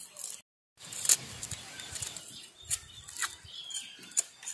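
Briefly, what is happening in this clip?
Small knife peeling garlic cloves: irregular light clicks and scrapes of the blade picking off the papery skins, with skins and cloves tapping onto a wooden chopping block.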